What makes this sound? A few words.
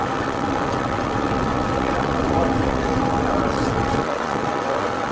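boat engine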